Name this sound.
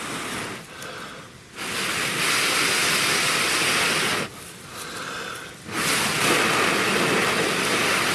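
blowing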